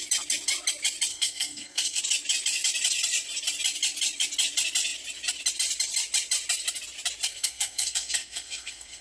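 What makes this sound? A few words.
animal calls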